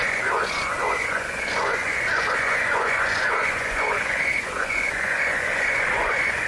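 Chorus of many frogs calling over one another in quick, overlapping croaks, with a steady high-pitched trill running underneath.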